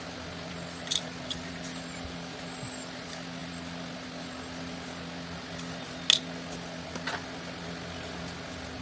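A few light clicks and rustles of hands handling wires and parts in an opened speaker cabinet, the sharpest click about two-thirds of the way through, over a steady low hum.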